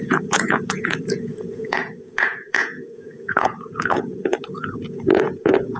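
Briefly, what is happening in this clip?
Dry baked clay pieces being bitten and chewed close to the microphone.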